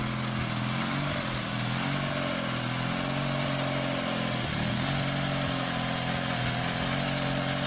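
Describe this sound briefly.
Honda F190 walk-behind tiller's petrol engine running steadily at low speed.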